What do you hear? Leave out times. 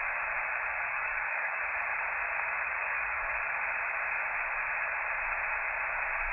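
Elecraft KX2 transceiver's receiver hissing with steady band noise on 20-metre single sideband while listening for replies to a CQ call.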